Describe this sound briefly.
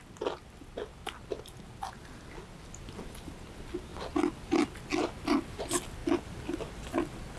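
Close-up chewing and crunching of crisp food eaten by hand.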